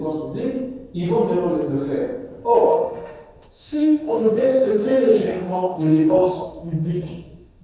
Ottignies-Louvain-la-Neuve, Belgique - A course of economy
A course of economy, in the Agora auditoire.
Ottignies-Louvain-la-Neuve, Belgium, 11 March 2016, 17:05